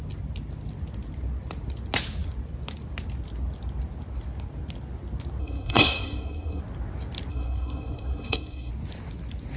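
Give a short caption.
Wood campfire crackling, with scattered small ticks and a few sharp pops.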